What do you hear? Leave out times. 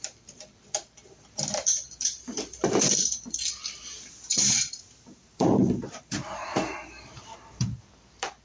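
Handling noise: scattered light clicks and taps.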